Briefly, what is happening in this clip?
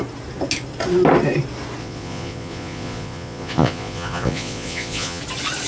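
Chicken broth with dumplings bubbling in a pot on the stove: scattered pops and small knocks.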